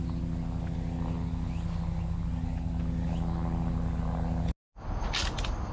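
An engine idling steadily at a constant pitch, which cuts off suddenly about four and a half seconds in; after a short gap, a noisier stretch follows with two brief sharp knocks.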